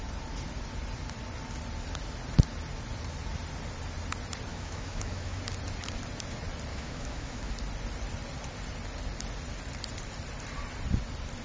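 Thunderstorm downpour: rain falling steadily, with scattered sharp ticks of drops and one louder knock about two and a half seconds in.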